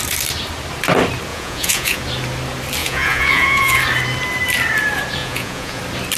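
Moringa (malunggay) leaflets being stripped and snapped off their stems by hand into a plastic bowl: soft rustling with scattered small snaps, the sharpest about a second in. A faint drawn-out animal call sounds in the background in the middle, dipping in pitch at its end.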